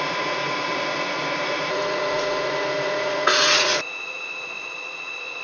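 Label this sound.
workshop machinery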